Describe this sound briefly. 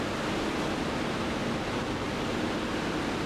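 Loud, steady drone of the B-17 Flying Fortress's four Wright R-1820 Cyclone radial engines, heard from inside the fuselage.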